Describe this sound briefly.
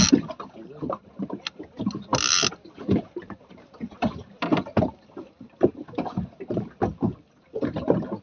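Water slapping and knocking irregularly against the hull of a small anchored boat, with the handling noises of a fishing rod and reel.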